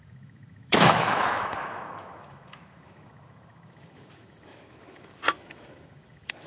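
AirForce Texan .457 big-bore air rifle fired once, a sharp loud crack about a second in whose echo dies away over about a second. A few short sharp clicks follow later on.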